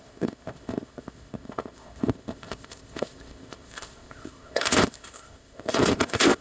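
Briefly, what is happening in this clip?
Workshop assembly sounds: wooden frame parts and tools knocking, clattering and scraping as table frames are put together.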